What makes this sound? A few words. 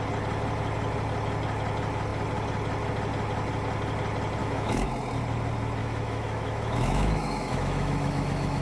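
truck engine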